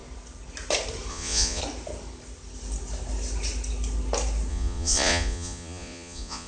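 Peeled cassava chunks dropped by hand into water in an aluminium pressure cooker, giving a few separate sharp plops and knocks against the pot.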